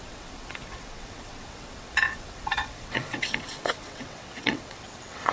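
Light clinks and taps of a small spoon against ceramic bowls and a plate as a topping is spooned out, scattered and irregular. The loudest clinks come a little under two and a half seconds in and just before the end.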